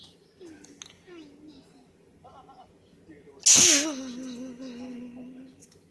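A loud sneeze about three and a half seconds in, followed by a drawn-out voiced sound that dips in pitch and then holds steady for about a second and a half.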